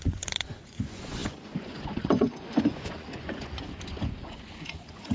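Irregular knocks, thumps and clatter of handling aboard a boat as two caught bass are taken out to be weighed against each other for culling. The loudest knock comes about halfway through.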